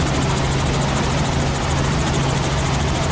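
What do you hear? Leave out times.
Helicopter in steady cruising flight, heard from inside the cabin: a continuous low engine and rotor hum over an even rushing noise.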